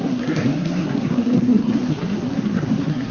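Motorboat engine running steadily, heard from on board as a low, even drone.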